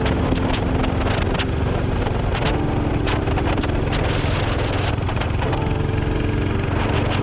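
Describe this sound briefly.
Royal Enfield Hunter 350's single-cylinder engine running under way, mixed with a steady rush of wind on a helmet-mounted camera.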